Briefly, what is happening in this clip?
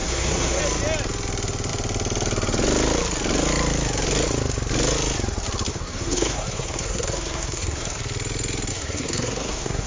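Trials motorcycle engine running at low revs, the revs rising and falling repeatedly as it is ridden over rocky ground.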